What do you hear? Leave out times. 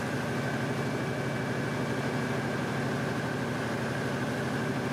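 Large Caterpillar diesel generator set running steadily.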